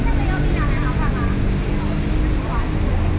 Station hall entrances, Traffic Noise, Sony PCM D50 + Soundman OKM II
Taipei City, Taiwan